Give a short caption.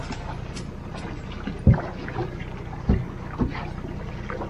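Outboard motor running with a steady low hum aboard an aluminium fishing boat.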